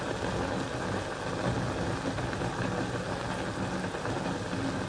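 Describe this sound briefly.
Steady, faint rain falling, an even patter with no distinct drops standing out.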